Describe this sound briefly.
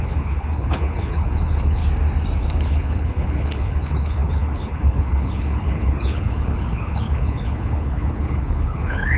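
Outdoor ambience.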